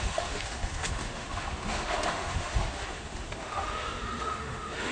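Sea water lapping and splashing around a diver floating at the surface, over a low uneven rumble.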